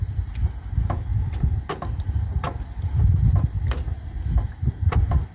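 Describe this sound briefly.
A metal slotted turner stirring chicken and tomatoes in a wok-style frying pan.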